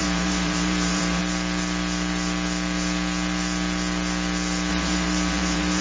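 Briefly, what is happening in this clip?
Steady electrical hum with an even hiss over it and no other sound.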